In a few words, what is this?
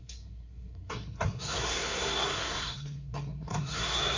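power tool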